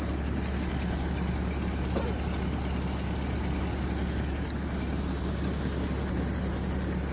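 Massey Ferguson 86 combine harvester running steadily while its unloading auger empties barley from the grain tank into a trailer.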